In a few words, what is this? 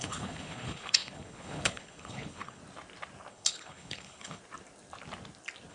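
crab meat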